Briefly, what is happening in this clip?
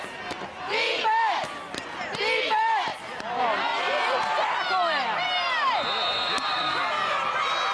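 Spectators at a football game yelling and talking over one another, many voices at once with cheers and single shouts.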